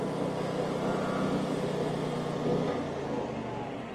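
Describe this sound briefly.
Frontier OS35 bandsaw sawmill's small gas engine running under load as a dull blade cuts slowly through a cedar log.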